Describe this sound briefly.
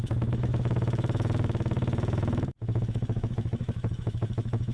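Yamaha LC135's single-cylinder four-stroke engine running through an open AHM M3 exhaust, revving up and down with the throttle.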